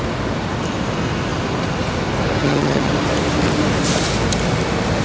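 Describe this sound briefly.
Steady city street traffic noise, an even background hum of passing vehicles.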